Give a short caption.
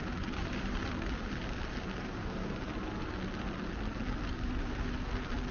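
Steady street ambience in rain: an even hiss of rain with a low rumble underneath.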